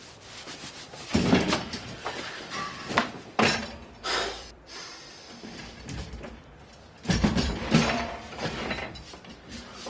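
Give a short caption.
After a near-silent start, a run of knocks, clunks and rustling from a drafting table being handled and its top tilted up, with several louder thumps spread through.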